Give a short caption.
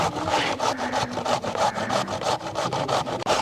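Carrots being grated by hand on a stainless-steel box grater: a quick, even rhythm of rasping strokes.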